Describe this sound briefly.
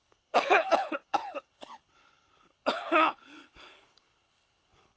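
A man coughing in several harsh fits.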